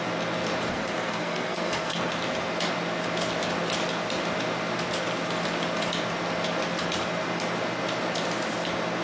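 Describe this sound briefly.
Continuous typing on a Logitech K120 rubber dome keyboard: a fast, uneven run of soft, muted key presses over a steady background hum.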